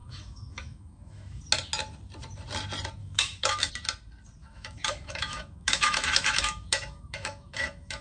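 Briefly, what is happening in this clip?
A steel hand tool clicking and scraping against a metal bench vise.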